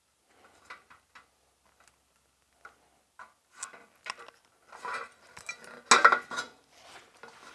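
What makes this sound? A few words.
metal trim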